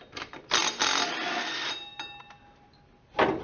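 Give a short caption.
Hand tools working bolts on a garden tractor's rear axle housing: a ratchet and socket on the bolts, with irregular metal clicks and clanks of tools and parts.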